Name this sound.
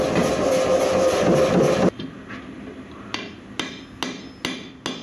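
power hammer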